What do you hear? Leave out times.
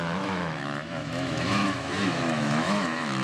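Enduro motorcycle engines revving up and down as riders pass over a dirt course, the pitch rising and falling with the throttle. The sound drops out briefly a few times between passes.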